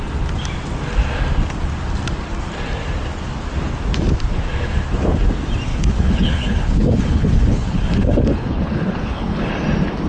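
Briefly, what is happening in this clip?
Wind buffeting a GoPro's microphone while riding a Specialized Diverge gravel bike over wet pavement, with a steady low rumble from the tyres.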